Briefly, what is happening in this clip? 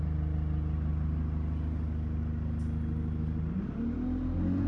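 Single-deck diesel bus engine running as it drives.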